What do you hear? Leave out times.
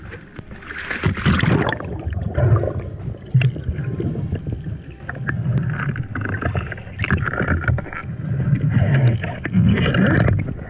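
A diver slipping from a boat's side into the sea.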